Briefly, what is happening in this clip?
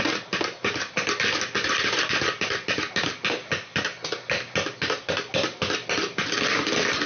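Cake batter of eggs, margarine and sugar being beaten by hand in a tilted mixing bowl.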